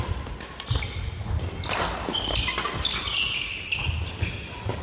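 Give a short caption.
Badminton rally: rackets striking the shuttlecock as a few sharp cracks at uneven intervals, with sneakers squeaking and feet thudding on a wooden gym floor between the shots.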